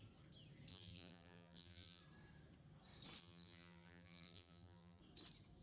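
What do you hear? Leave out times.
Female white-eye (pleci) calling noisily.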